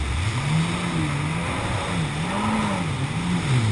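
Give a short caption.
Kawasaki jet ski engine running hard across open ocean swell, its pitch rising and falling again and again as the throttle is worked over the waves.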